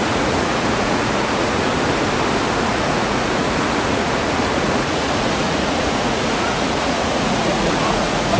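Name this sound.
river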